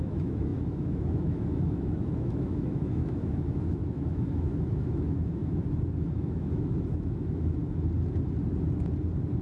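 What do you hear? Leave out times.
Cabin noise inside a Boeing 737-800, heard from a window seat over the wing: the steady low rumble of its CFM56 turbofans and the air rushing past, through the landing flare, touchdown and start of the rollout. The level stays even throughout.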